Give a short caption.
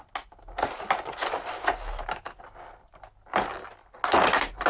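Clear plastic blister packaging crackling and clicking in irregular bursts as an anime figure is pried out of its tray, which holds it tightly.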